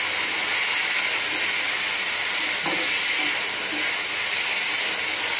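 Chopped onion and tomato frying in hot oil in a steel kadhai, a steady sizzle, while a spoon stirs them.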